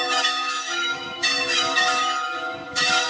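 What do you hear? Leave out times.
Church bells ringing.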